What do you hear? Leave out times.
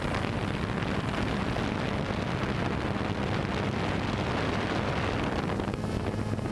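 Quadcopter motors and propellers buzzing in flight, heard close up from the camera under the craft, with wind rushing over the microphone.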